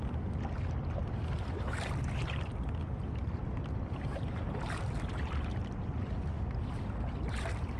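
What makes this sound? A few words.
kayak paddle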